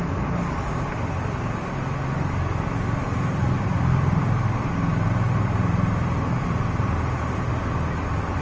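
Steady low rumble of a running vehicle engine, swelling a little in the middle, with a few faint high whistles.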